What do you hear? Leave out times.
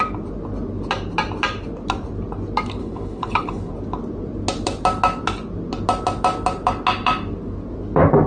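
A spoon stirring oil and mineral water in a small stainless steel jug, clinking against the metal sides.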